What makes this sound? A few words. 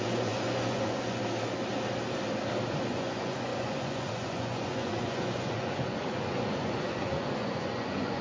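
tram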